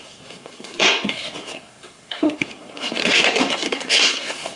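Cardboard packaging being handled: a sharp tap about a second in, then rustling and scraping as a cardboard insert is worked out of its box, with a short knock near the end.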